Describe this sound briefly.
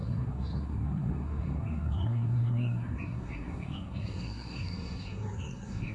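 Many small birds chirping and calling, with quick short chirps and a few longer high whistled phrases, over a steady low rumble.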